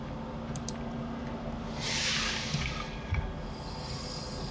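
A soft breath near the microphone about two seconds in, with a few faint computer keyboard and mouse clicks.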